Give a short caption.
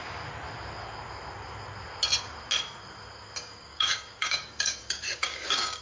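Metal spoon clinking and scraping against an earthenware mortar as a fruit salad is tossed and mixed, in several clusters of quick clicks with pauses between them.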